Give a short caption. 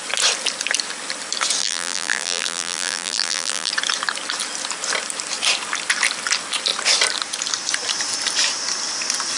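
Golden retriever puppy eating dry kibble from a ceramic bowl: a quick, irregular run of small crunches and clicks.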